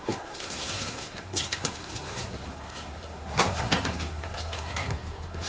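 A flock of domestic pigeons cooing in a loft, with short flurries of wing flapping about one and a half seconds in and again near the four-second mark.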